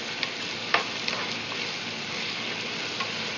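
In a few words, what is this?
frying onions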